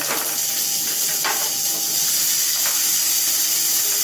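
Chopped onions sizzling in hot oil in a frying pan, added to a tempering of mustard seeds, chana dal, urad dal and ginger. The steady hiss is broken by three light clicks about a second and a half apart.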